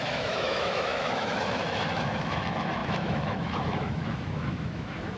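MiG-17PF jet fighter's VK-1F turbojet running in afterburner on a low, fast pass: a loud roar whose pitch drops as the jet goes by, settling into a low rumble.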